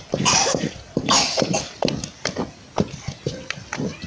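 A wooden stirring stick turning thick tuwon masara (maize-flour swallow) in a metal pot: about a dozen short, irregular knocks against the pot, with soft scraping between them.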